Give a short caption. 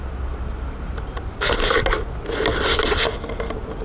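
Handling noise from a camera being gripped and moved.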